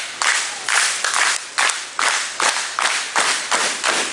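Crowd clapping in unison in a steady rhythm, about two claps a second, echoing in a large hall.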